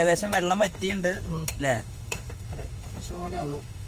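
A man's voice, loudest in the first two seconds and again briefly near the end, over a metal spoon clinking and scraping as rice is stirred in an aluminium pot.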